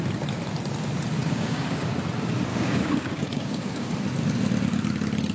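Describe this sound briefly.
A procession of motorcycles, mostly large touring bikes, riding past one after another. The low engine sound keeps going and swells and eases as each group goes by.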